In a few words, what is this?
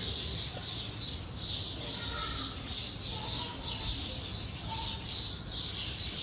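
birds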